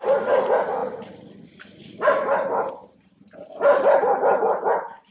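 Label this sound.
animal calls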